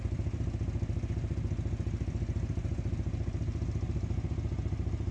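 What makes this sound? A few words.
motorcycle engine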